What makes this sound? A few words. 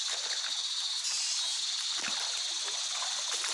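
insects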